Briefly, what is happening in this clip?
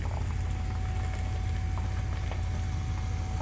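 An engine idling steadily: a low rumble with a faint steady whine above it and a few scattered light clicks.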